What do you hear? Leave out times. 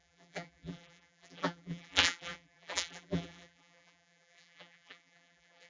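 Clear PVA-glue glitter slime being kneaded, pressed and stretched by hand, giving irregular sticky clicks and small squelching pops with pauses between them.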